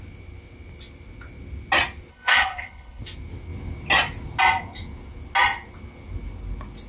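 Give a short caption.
A stirring utensil knocking against the inside of a metal candle-wax pouring pitcher as fragrance oil is stirred into melted soy wax.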